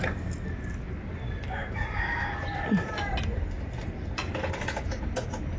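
A rooster crows once, starting about one and a half seconds in and lasting under two seconds, followed by a few light clicks near the end.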